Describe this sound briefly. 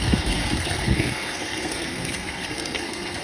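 Thunderstorm.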